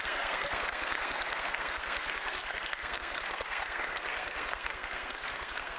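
A crowd of schoolchildren applauding: dense clapping that slowly thins out near the end.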